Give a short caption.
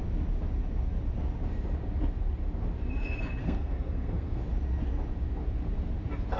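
Alishan Forest Railway narrow-gauge train running with a steady low rumble and occasional knocks from the wheels and track.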